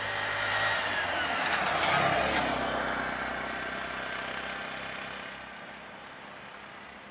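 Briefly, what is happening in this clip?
Motor vehicles driving past on a paved road.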